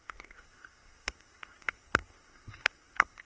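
Scattered sharp taps and clicks close to a helmet-mounted camera, about ten at irregular intervals over a faint hiss, the loudest about two seconds in.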